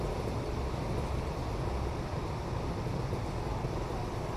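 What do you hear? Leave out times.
Traffic on a rain-flooded city road: cars and motorcycle engines running close by with a steady low rumble.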